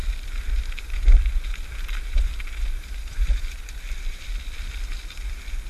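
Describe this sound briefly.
Bicycle riding along a gravel towpath, heard through a GoPro camera: a steady low rumble of tyres on the path and wind on the microphone.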